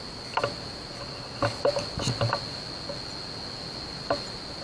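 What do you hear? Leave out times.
Steady high-pitched chorus of night insects such as crickets.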